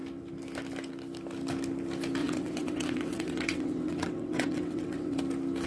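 Clear plastic bag and card packaging crinkling and crackling as it is pulled open by hand, a scatter of small clicks and rustles, over a steady low hum.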